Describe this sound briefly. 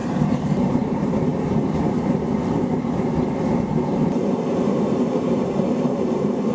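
Gas forge burner lighting after a couple of sharp clicks.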